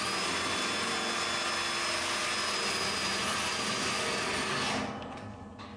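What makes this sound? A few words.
drill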